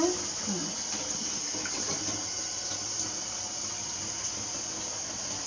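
Water running into a kitchen sink, a steady hiss, with a short stretch of a voice at the very start.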